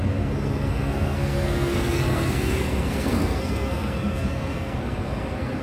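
Steady road-traffic noise: the hum of passing vehicle engines and a continuous rush, a little louder in the first half.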